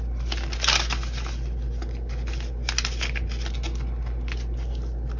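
Paper banknotes rustling and crinkling as a small stack of bills is handled and tucked into a clear plastic pocket of a cash-envelope binder, a little louder about a second in. A low steady hum runs underneath.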